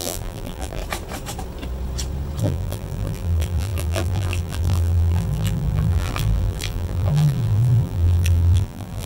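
Plastic spoon scraping and tapping on a paper food wrapper as rice is scooped up, the paper crinkling: a run of faint, sharp clicks and scrapes over a low rumble through the middle.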